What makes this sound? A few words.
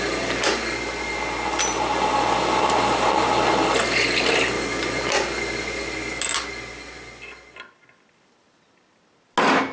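hammer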